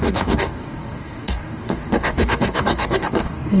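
A metal coin scratching the coating off a paper scratch-off lottery ticket in rapid back-and-forth strokes. The strokes break off briefly about a second in, where two sharp clicks sound, then resume.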